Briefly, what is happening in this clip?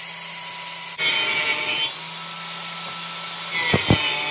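Benchtop table saw running and cutting through a bark-edged log slab: a steady motor whine under the hiss of the blade in the wood. The pitch and level jump abruptly several times.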